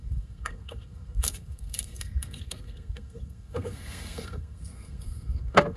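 Scattered light clicks and metallic clinks of hand work on a 2015 Chevy Tahoe's coolant temperature sensor and its plastic connector, with tools being handled. There is a short rustle about three and a half seconds in and a louder clink near the end, all over a low steady rumble.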